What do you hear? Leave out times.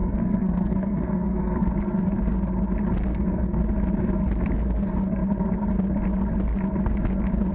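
Steady wind and tyre rumble picked up by a camera mounted on a moving bicycle on a tarmac path, with a steady hum and scattered small clicks and knocks from bumps and rattles.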